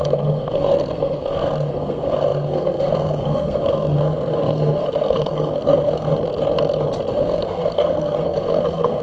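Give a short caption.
Bicycle rolling along a paved path, heard through a bike-mounted camera: a steady drone of tyre and wind noise, with a low hum that comes and goes and a few faint ticks.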